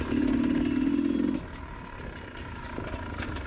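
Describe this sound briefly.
Dirt bike engine running under constantly changing throttle while riding.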